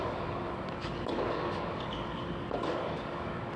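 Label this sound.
tennis racket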